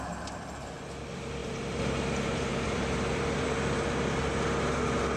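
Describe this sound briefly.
Farmtrac 6065 tractor's diesel engine running under load while its PTO-driven rotary tiller churns through the soil, a loud, steady machine noise.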